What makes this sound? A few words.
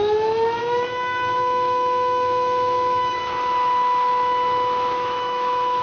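router spindle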